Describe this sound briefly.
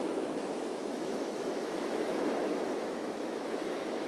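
Ocean surf on a sandy beach.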